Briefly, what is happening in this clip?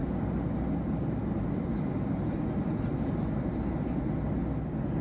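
Boeing 737 MAX cabin noise in cruise: the steady low rumble of the engines and rushing airflow, with an even hiss above it, unchanging throughout.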